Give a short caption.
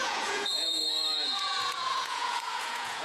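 Basketball bouncing on a gym's hardwood court amid players' and onlookers' voices and shouts.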